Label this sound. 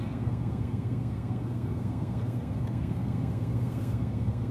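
hum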